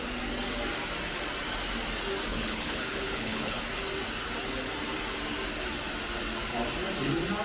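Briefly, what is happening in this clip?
Hand-held hair dryer blowing steadily, with faint voices beneath it.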